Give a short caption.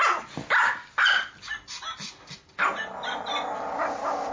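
Small dog barking over and over in sharp yaps, with growling between the barks, as it faces off with a plush toy dog.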